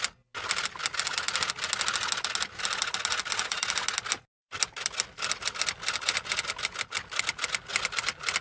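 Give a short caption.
Typewriter keys clacking in fast runs of keystrokes, typing out text. There are four runs.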